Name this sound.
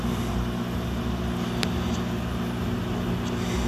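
hum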